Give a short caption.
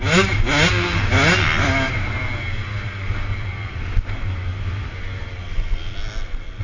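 Motocross bike engine being ridden hard, its pitch repeatedly climbing as it revs and dropping at each gear change, over heavy wind rumble on a helmet-mounted camera.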